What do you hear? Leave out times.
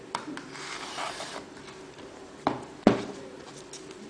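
Utility knife and hands working on a product box to open it: a few sharp clicks and knocks.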